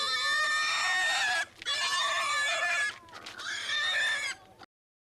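A domestic pig squealing as several men grip it and hold it down: three loud squeals of about a second each, the last one shorter, and the sound cuts off suddenly about five seconds in.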